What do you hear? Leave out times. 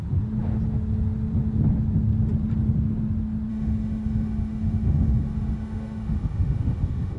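Powered roof and door of the Rolls-Royce 103EX concept car opening.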